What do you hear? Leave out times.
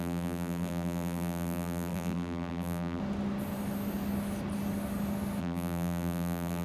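Aerosol spray paint can hissing in on-and-off bursts as paint is laid onto a freight car's steel side, over a steady low hum.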